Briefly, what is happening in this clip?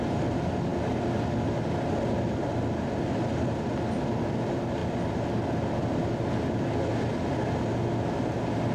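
Steady engine drone and road rumble of a vehicle cruising at highway speed, heard from inside the vehicle, with a low hum running throughout.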